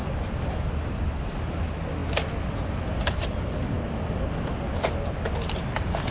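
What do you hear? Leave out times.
Open-air ambience with a steady low rumble, and a few sharp clicks of plastic cassette tape cases being picked up and handled.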